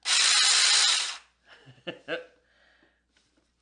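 Zeeksaw mini cordless chainsaw triggered briefly with no wood: the electric motor and chain spin up at once with a loud whir, run for about a second, then wind down.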